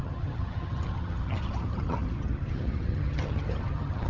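Wind buffeting the microphone, with water sloshing and a few short splashes from a hooked common carp being played at the bank's edge beside the landing net.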